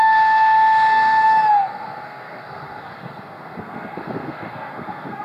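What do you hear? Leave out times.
Narrow-gauge steam locomotive sounding its steam whistle as it approaches a level crossing.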